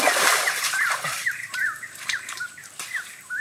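Feet splashing through shallow muddy water during the first second, then a bird calling in a quick series of short chirps.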